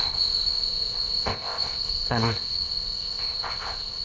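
Crickets trilling steadily in one high continuous note, with a few soft knocks of a cleaver cutting pork on a wooden chopping board.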